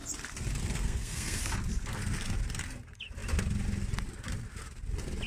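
Low rumbling and rubbing noise on the microphone, loudest in two long stretches, with a few short high chirps from small birds.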